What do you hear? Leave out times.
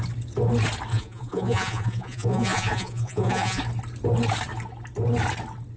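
Consul 16 kg top-load washing machine agitating in its rinse.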